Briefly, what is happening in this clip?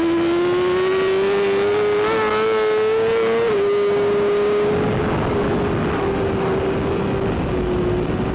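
BMW S1000RR's inline-four engine running at high revs under a steady rush of wind noise.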